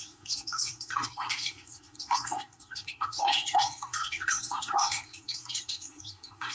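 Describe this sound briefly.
Cats lapping water from a small bowl: faint, irregular wet laps and drips.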